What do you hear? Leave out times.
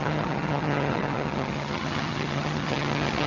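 Electric Porsche Macan driving.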